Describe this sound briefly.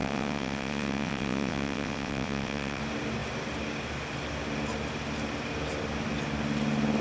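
Steady low hum of a distant motor engine, running on throughout.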